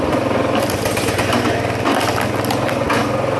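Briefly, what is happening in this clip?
Small gasoline engine of a Kinetic HD Super Split flywheel log splitter running steadily.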